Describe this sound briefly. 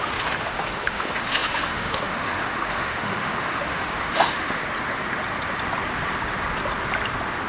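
Small stream running steadily, a continuous rush of water with scattered light clicks.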